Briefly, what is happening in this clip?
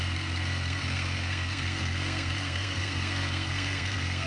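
BMW S1000R inline-four engine idling steadily.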